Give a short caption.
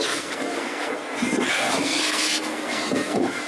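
Craftsman shop vac running with a steady hum while its hose nozzle scrapes and clatters over the riveted aluminum hull floor, sucking up mouse-nest debris.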